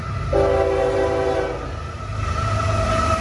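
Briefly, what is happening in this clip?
Freight train's diesel locomotive blowing its multi-chime air horn in repeated blasts as it approaches and passes, over the low rumble of its engines.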